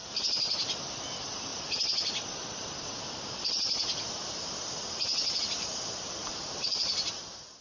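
Treeshrew (Tupaia) calls: five short, high-pitched rapid trills, one about every second and a half, over a steady hiss.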